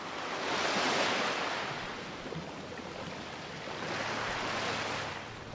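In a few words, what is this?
rushing noise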